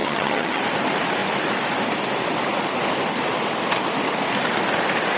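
River rapids running steadily: an even rush of shallow water flowing over stones.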